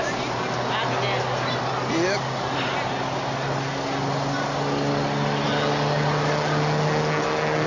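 A steady low motor hum holding one pitch, a little stronger in the second half, with scattered voices of people around it.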